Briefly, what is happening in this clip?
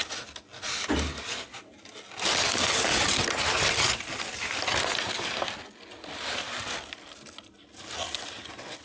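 A brown paper bag crinkling and rustling as produce is lifted out of it, in irregular bursts.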